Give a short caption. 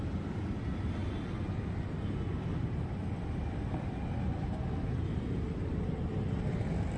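City street traffic: a steady rumble of passing cars and auto-rickshaws.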